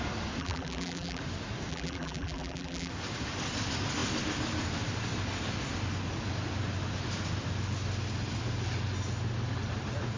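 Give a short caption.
Double-stack container train rolling past with a steady rumble and clatter of wheels on rail.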